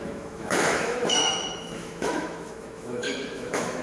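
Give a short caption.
Badminton rally in a large hall.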